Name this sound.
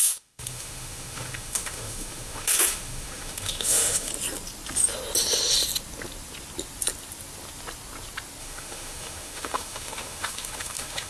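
chewing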